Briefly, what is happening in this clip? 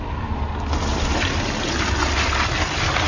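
Well water gushing from a pipe into a plastic bucket.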